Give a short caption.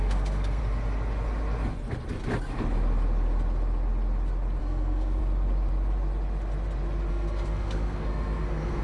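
A heavy truck's engine running with road noise while driving, heard from inside the cab: a steady low rumble.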